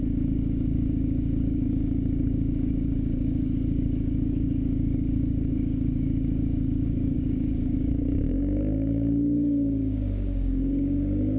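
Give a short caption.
Volkswagen Golf 5 GTI Edition 30's turbocharged four-cylinder heard at the tailpipe of a Friedrich Motorsport aftermarket exhaust with a 200-cell Zeller sports catalytic converter.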